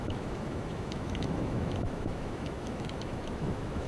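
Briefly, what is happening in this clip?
Underwater ambience over a shallow rocky reef.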